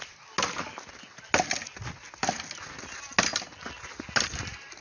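Chopping blows into a dry dead log, five sharp strikes about a second apart, the wood splintering between them.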